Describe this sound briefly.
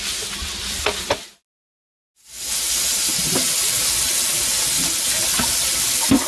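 Ground beef and onion sizzling quietly in a frying pan, with occasional sharp clicks of a wooden spoon and handling. After a short break, a louder steady rush of water pours into a stainless steel sink as a pot of macaroni is drained through its strainer lid, with a few knocks of the pot.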